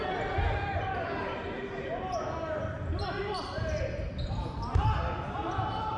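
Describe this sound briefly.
Dodgeball play in an echoing gymnasium: dodgeballs repeatedly thudding and bouncing on the hardwood floor, under continuous shouting and calling from the players.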